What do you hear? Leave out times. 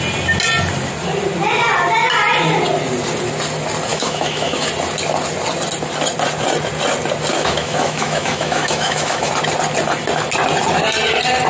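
A wire whisk beating thick batter in an aluminium bowl.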